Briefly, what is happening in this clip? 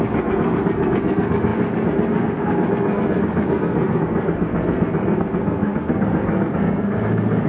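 Vintage tractor engine running steadily at a slow, even chug as the tractor drives past pulling a trailer.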